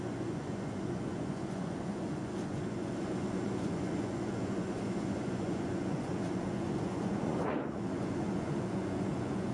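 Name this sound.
airliner cabin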